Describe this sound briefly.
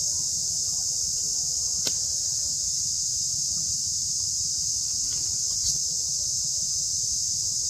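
A steady, high-pitched insect chorus that runs unbroken, over a low rumble.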